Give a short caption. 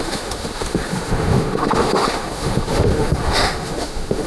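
Scattered, irregular knocks and splashy rustles over low wind rumble on the microphone, as a hooked largemouth bass is fought and reeled in beside a kayak.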